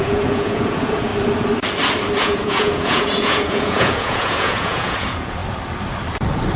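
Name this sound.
sawing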